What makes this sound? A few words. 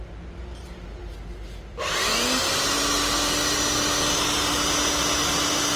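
electric blower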